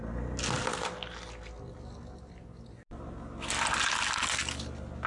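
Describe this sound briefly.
A car tyre rolling over and crushing objects in three separate bouts.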